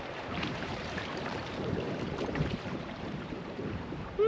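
Creek current rushing around a kayak through a choppy riffle, with wind on the microphone. Near the end a loud steady tone starts and holds for under a second.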